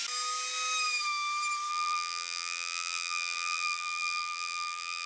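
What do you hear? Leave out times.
Cordless power tools working pine boards: a drill and an impact driver run in many short bursts as pilot holes are bored and screws driven.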